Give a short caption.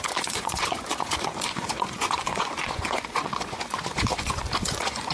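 A horse's hooves clip-clopping on a gravel trail, heard from the saddle: a steady run of sharp, uneven crunching hoof strikes.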